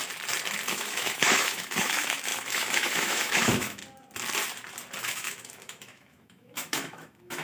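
Clear plastic packet crinkling as it is handled and opened to take out a new two-pin power cord. The rustling is dense for about four seconds, then thins to a few scattered crackles.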